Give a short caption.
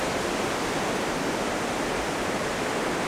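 Ocean surf washing in over the sand.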